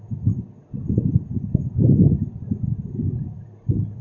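Marker pen writing on a whiteboard. About a second in it starts a quick run of short, uneven strokes that goes on until near the end.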